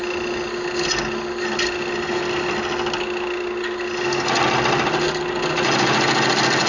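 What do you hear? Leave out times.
Central Machinery lathe motor running steadily while a hand-held cutter clamped in vise grips turns down a spinning brass tube.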